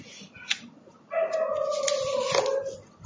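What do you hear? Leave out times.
Tarot cards being dealt onto a cloth-covered table: a few light card clicks and snaps as cards are flicked and laid down.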